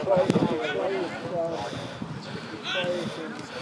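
Indistinct voices calling and shouting across the field, no words clear, with a single short click about half a second in.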